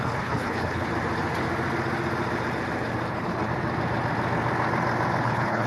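Fire engine idling: a steady, even engine drone with no change in speed.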